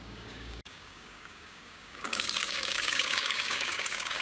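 Water pouring from a steel pot into a basin as rinsed, chopped tender jackfruit pieces are drained, starting about halfway in and running steadily. Before it, a quieter stretch with a single click.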